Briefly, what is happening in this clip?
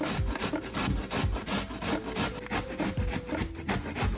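Half a red cabbage being grated on a stainless steel box grater.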